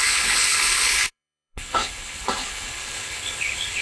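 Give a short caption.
Shredded young papaya and small dried shrimp sizzling in a metal wok.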